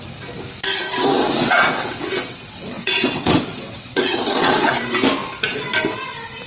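Metal slotted spoon stirring and scraping chicken and vegetables that sizzle in a large metal pot, in several bursts that start about half a second in and come through the middle.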